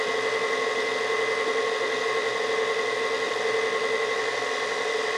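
Electric stand mixer running at a constant speed with a steady motor whine, mixing sourdough bread dough as the flour is worked in.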